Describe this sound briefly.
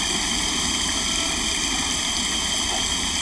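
Steady, even outdoor night ambience: a constant background hiss with no distinct events.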